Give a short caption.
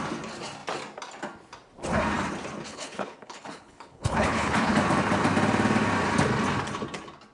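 1980 Arctic Cat El Tigre 5000 snowmobile's two-cylinder, free-air-cooled two-stroke engine being pull-started, now with spark from a new CDI and ignition coil.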